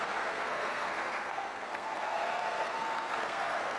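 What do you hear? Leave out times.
Crowd in a large indoor handball arena: a steady noise of many voices.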